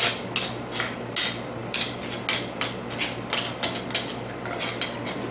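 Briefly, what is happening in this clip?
A small metal hand tool digging through dry, broken casting sand, scraping and clinking irregularly against a freshly cast aluminum part.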